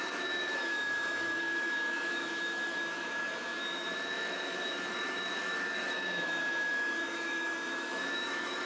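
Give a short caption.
Oreck XL XL2100RHS upright vacuum cleaner running steadily while vacuuming hair from carpet.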